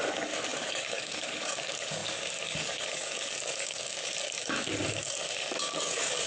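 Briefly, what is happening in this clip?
Vegetables sizzling as they fry in oil in an aluminium pressure cooker, stirred with a steel ladle that scrapes and clinks against the pot.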